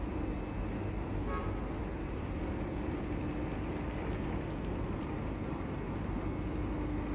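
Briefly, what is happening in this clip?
Tugboat engine running with a steady low drone and a steady hum, working a container ship in to its berth.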